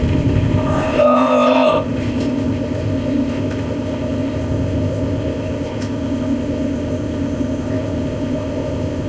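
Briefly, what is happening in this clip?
Inside a city bus on the move: a steady drivetrain hum over road rumble.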